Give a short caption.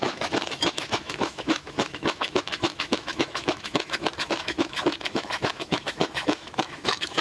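Close-miked eating of peanut sauce: a dense, steady run of wet chewing, lip-smacking and mouth clicks, with a spoon now and then stirring and scraping in a glass bowl.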